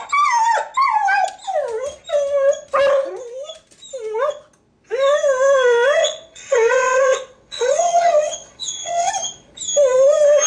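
Pet dog whining and howling in a long run of high, wavering cries, a few of them about a second long. The dog is worked up at a raccoon outside that it cannot get out to.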